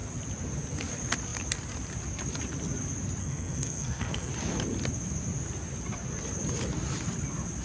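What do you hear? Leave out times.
Insects chirring steadily in a high, unbroken drone, over a low background hum.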